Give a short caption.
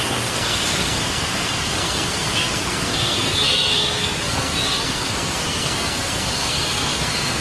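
Dense, slow-moving city traffic on a wet road, a steady mix of engines and tyre noise from cars, auto rickshaws and scooters.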